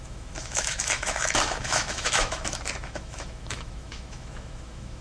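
2010-11 Playoff Contenders hockey cards being flipped and shuffled by hand: a quick run of rustles and snaps of card stock for about three seconds, then quieter.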